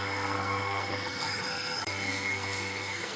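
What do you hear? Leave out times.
Benchtop hollow-chisel mortiser running, its motor humming steadily as the square chisel and auger bore into hardwood.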